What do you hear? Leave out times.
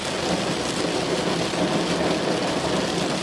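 Steady rain on a moving car's roof and windscreen, heard from inside the cabin, mixed with the hiss of tyres on the wet road.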